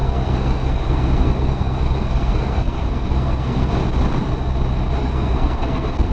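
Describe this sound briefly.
BMW R1200RT flat-twin boxer motorcycle cruising steadily at about 70 mph: a constant low engine drone under heavy wind and road noise, with a thin steady high whine over it.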